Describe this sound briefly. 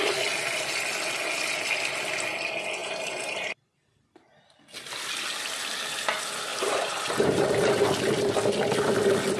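Kitchen tap water running onto jolpai (Ceylon olives) in a plastic colander in a steel sink as they are washed by hand.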